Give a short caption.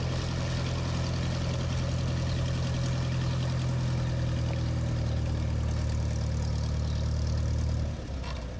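Piston engine and propeller of a single-engine Cessna light aircraft running as it taxis. The engine is somewhat fainter while the plane is far off and grows louder as it comes close.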